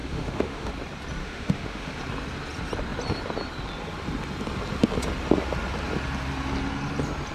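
Jeep Gladiator Rubicon pickup engine running at low revs as it crawls over a rocky track, with stones clicking and knocking under the tyres now and then.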